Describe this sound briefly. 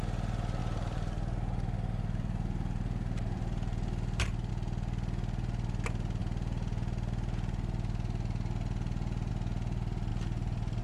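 Onan 5500 W RV generator's two-cylinder engine running steadily at constant speed under air-conditioner load, on its new carburetor, smoothly.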